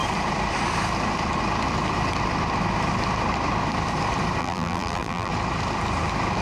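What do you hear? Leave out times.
Diesel buses and a lorry driving past in city traffic, engines running.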